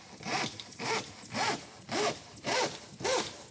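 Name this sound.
crickets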